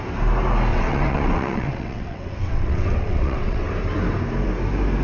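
Road traffic dominated by a city bus pulling away down the street, its engine a steady low sound.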